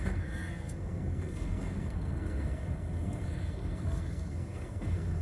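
Car engine and road rumble heard from inside the cabin while driving, a steady low drone.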